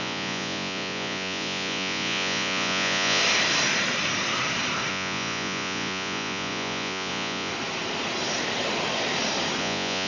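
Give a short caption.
Boeing 737-400 freighter's CFM56 jet engines running at taxi power.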